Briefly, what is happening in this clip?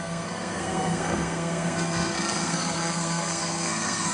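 CNC router spindle running with a steady hum as its bit routes a groove into a wooden door panel, the noise of the cut laid over the spindle's tone.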